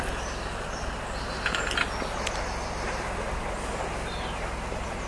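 Steady low outdoor rumble, with a few short bird chirps about two seconds in.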